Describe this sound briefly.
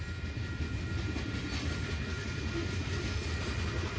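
Union Pacific GE C45ACCTE freight locomotive's air horn.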